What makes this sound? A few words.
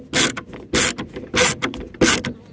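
screwdriver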